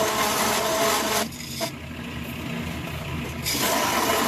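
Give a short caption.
A gouge cutting a spinning potpourri-and-clear-resin blank on a wood lathe: a rough, uneven scraping hiss as shavings come off, rising and falling as the tool is pushed in, with short lulls between passes.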